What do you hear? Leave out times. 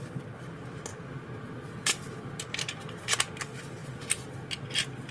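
Small metal carburetor parts and the aluminium carburetor body clinking and tapping as they are handled and set down on the bench.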